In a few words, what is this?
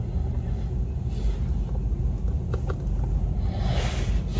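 sampler buttons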